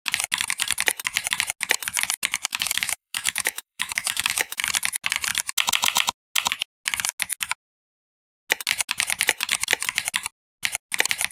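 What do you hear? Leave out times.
Fast typing on a computer keyboard: runs of rapid keystrokes broken by short pauses.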